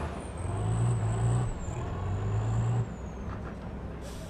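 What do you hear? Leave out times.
Diesel engines of heavy six- and eight-wheeled off-road trial trucks running hard under load as they climb through mud, pouring black smoke.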